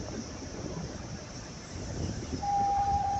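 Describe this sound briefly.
Electric locomotive passing at speed with its horn sounding: a short blast.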